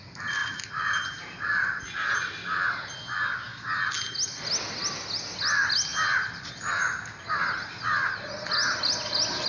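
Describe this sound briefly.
A crow cawing in two runs of repeated caws, interrupted by a small bird's quick, high chirps.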